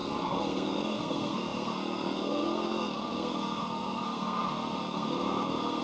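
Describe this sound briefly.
Dirt bike engine running steadily while ridden, heard close up from on the bike, its pitch rising and falling several times with throttle changes.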